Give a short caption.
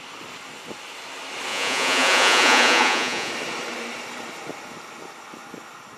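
A single locomotive running light passes close by on the railway.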